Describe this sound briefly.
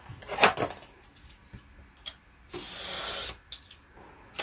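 Paper and a clear plastic quilting ruler being handled on a cutting mat: intermittent rustles, taps and clicks.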